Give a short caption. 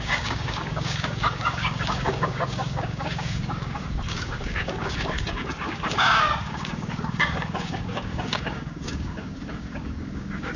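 Free-range chickens clucking.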